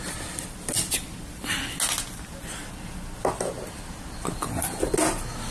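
Pliers pulling metal upholstery staples out of the underside of a sofa: a series of sharp metallic clicks, roughly one a second, the loudest about four and a half seconds in.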